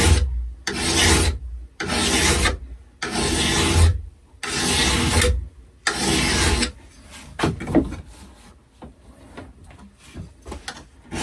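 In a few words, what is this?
file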